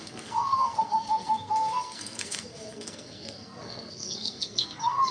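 Baby chicks peeping: a quick run of high, falling chirps from about three and a half seconds in, after a lower warbling call repeated near the start. A single sharp click about halfway through.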